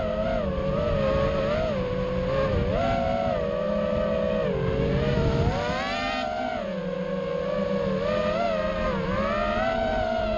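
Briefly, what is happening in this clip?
FPV quadcopter's brushless motors and propellers whining, heard from the camera on board, the pitch constantly rising and falling with throttle changes.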